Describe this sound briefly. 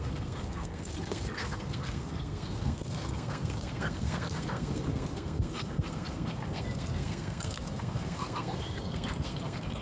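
A Staffordshire bull terrier–Rhodesian ridgeback cross and a cockapoo puppy play-fighting, heard mostly as panting and scuffling.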